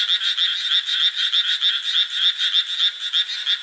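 Chorus of small rice-paddy frogs croaking: a dense run of rapid, evenly repeated croaks, several a second.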